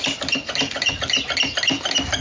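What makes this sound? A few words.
brake lever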